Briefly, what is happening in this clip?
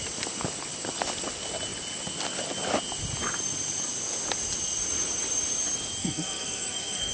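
Rainforest ambience: a steady high insect drone, with scattered rustles and footfalls on dry leaf litter.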